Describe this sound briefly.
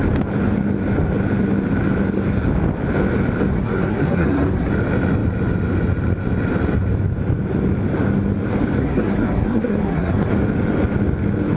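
A GWS Slow Stick's electric motor and propeller droning at a steady, even pitch, with air rushing past, heard from a camera mounted on the flying plane.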